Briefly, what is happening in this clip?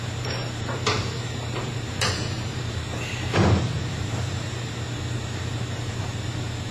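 Scattered metallic clinks and knocks of a washer, nut and hand tools being worked onto the threaded belt-tensioning rod of a steel shot-blast machine's elevator head.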